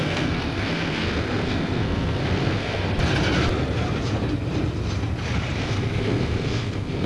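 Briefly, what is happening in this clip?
Diesel freight locomotives passing close by, their engines droning.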